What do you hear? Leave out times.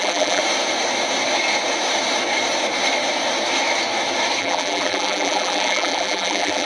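An old heavy truck's engine held at high revs in a steady whir while the truck is stuck in river gravel and its wheels spin hard enough to raise tire smoke.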